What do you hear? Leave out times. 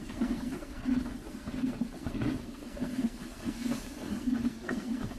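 Ponies chewing and pulling at loose dry hay: a continuous, irregular crunching and rustling.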